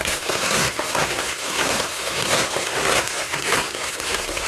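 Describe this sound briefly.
A woven plastic sheet crinkling and rustling continuously as hands knead hot steamed wheat-flour dough (khichu) through it, mashing it smooth.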